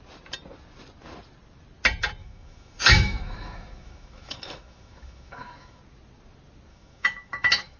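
Metal clinks and clanks of a large wrench being fitted onto a seized lug nut on a truck wheel: scattered light clicks, with two sharper clanks around two and three seconds in, the second the loudest and ringing briefly.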